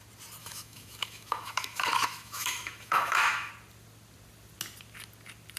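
Hands handling small objects: clicks and short scraping rustles, loudest about two to three and a half seconds in. Near the end come a few light clicks as the black cap is twisted off a small plastic cosmetic tube.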